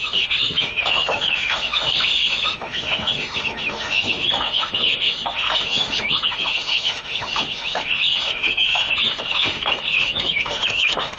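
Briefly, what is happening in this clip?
A brooder full of week-old Cornish Rock broiler chicks peeping in a dense, continuous chorus of short high chirps.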